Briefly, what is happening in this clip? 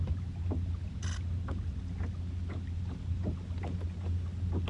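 Small water sounds around a kayak: scattered light drips, knocks and clicks over a steady low rumble of wind on the microphone.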